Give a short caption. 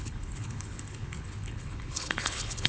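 Cat licking and gnawing at a raw fish.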